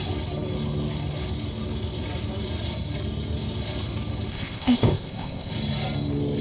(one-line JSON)
{"title": "Gravesend Marina, UK - Boat Lift at Gravesend Marina", "date": "2021-06-12 17:00:00", "description": "Sailing boat hoist lifting boats from River Thames into Gravesend Sailing Club at low tide.", "latitude": "51.44", "longitude": "0.38", "altitude": "4", "timezone": "Europe/London"}